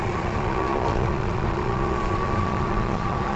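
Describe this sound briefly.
Tobu 10000 series electric train running, heard from inside the car: a steady rumble of wheels on rail, with motor and gear whine tones that rise slowly in pitch as the train picks up speed, and a few light clicks.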